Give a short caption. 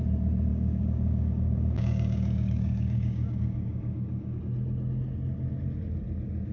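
Lamborghini Huracán V10 engines idling with a steady low rumble.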